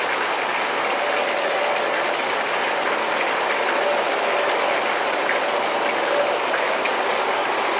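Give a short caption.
Steady, even hiss of background noise with a few faint ticks.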